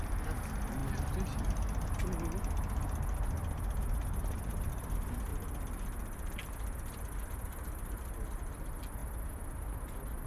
Beermannstr., Alt-Treptow, Berlin - A100 construction site, night ambience
Berlin, Beermannstr., construction site for the A100 Autobahn. The two houses at the edge of the road are still there, but will be demolished soon. In near future, the motorway will go straight through this place.
(Sony PCM D50, Primo EM172)
Berlin, Germany, 2 August 2015, ~00:00